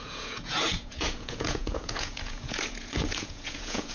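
Hands working at a sealed trading-card box: plastic wrap rasping and crinkling as it is rubbed and torn, cardboard scraping, and one sharp knock a little after three seconds in.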